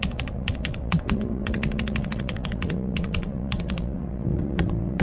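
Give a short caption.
Typing on an IRON165 R2 custom mechanical keyboard with stock WS Red linear switches in a polycarbonate plate, gasket-mounted, with GMK keycaps. Keystrokes come in rapid bursts with short pauses.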